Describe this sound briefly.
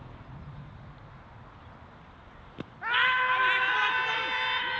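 Cricket fielders shouting an LBW appeal together.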